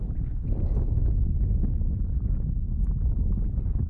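Wind buffeting the camera's microphone: a loud, steady low rumble with no speech over it.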